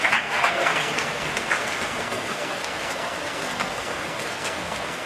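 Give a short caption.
Spectators applauding.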